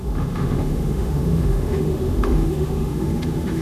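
Low steady rumble with a faint hum and a few light clicks.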